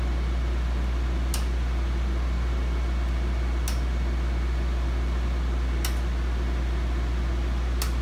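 Circuit breakers in a breaker panel snapping on one at a time: three sharp clicks a little over two seconds apart. Behind them is a steady low hum from the running Power Tech 20,000-watt generator and the air-conditioning unit, as the generator takes up the load breaker by breaker.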